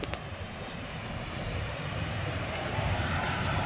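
A mountain waterfall rushing over granite in a steady roar of falling water, slowly growing louder.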